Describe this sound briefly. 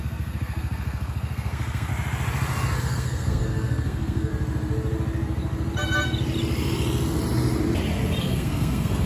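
Small motorcycle engines running steadily close by as road traffic passes.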